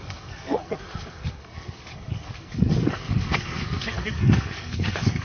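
People laughing and talking, with low, uneven rumbling noise on the microphone from about two and a half seconds in.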